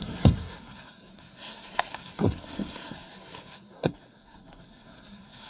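A few dull thumps and sharp knocks on a plastic fishing kayak's hull as a freshly landed fish is handled in the footwell. The loudest thump comes just under half a second in, another near the middle, and a sharp click follows about a second later.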